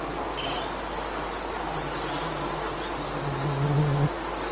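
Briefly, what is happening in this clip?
Meadow ambience with insects buzzing.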